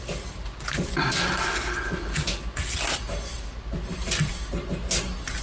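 Tarot cards being handled on a table: scattered light taps and clicks at uneven intervals, with a short rustle of cards between about a half and one and a half seconds in.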